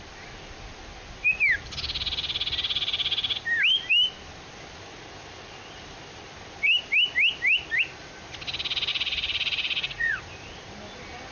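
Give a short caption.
Sirtu bird calling.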